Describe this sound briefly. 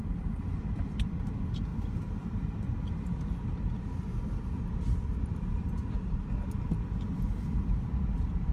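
Cabin sound of a 1995 Lincoln Town Car on the move, heard from the driver's seat: a steady low rumble of engine and tyres on the road, with scattered light clicks.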